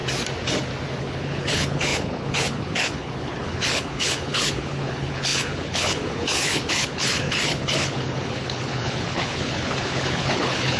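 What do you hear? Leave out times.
Aerosol spray-paint can hissing in many short, quick bursts as enamel is sprayed onto an outboard motor's midsection.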